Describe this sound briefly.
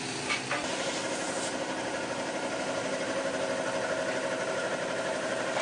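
Air spray gun hissing as it sprays the brake shoes, over the steady hum of workshop machinery.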